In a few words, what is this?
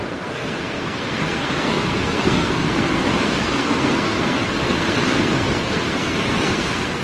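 ocean waves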